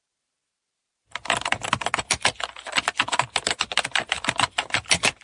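Computer keyboard typing: a run of quick, uneven key clicks that starts about a second in and stops about four seconds later.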